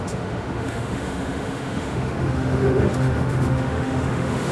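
Steady low rumble of street traffic, with a vehicle engine humming.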